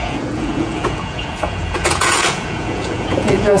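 A metal utensil scraping and clinking in the stainless-steel inner pot of an Instant Pot, with one louder scrape about halfway through and a few light clicks near the end.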